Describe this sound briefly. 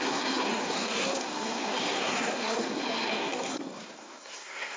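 Steel shovel blade scraping along a concrete sidewalk, in repeated rasping strokes, clearing packed dirt and dried grass out of the crack and edge.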